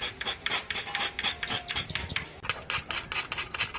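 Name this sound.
hand file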